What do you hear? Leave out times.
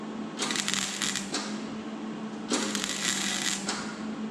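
Wire-feed welder tacking thin muffler sheet steel.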